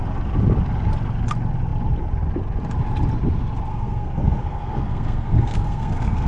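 Wind rumbling on the microphone and water moving around a small fishing boat's hull, with a steady tone running underneath and a few faint clicks.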